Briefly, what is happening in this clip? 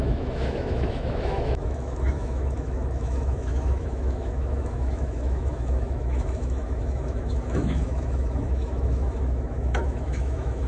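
Fishing boat's engine running with a steady low rumble, with a few faint clicks over it.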